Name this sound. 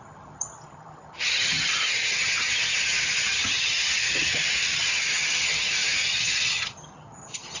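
cicada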